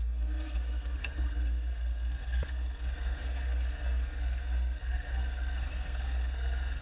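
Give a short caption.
Dune buggy engine running as it drives across sand, under a heavy low rumble.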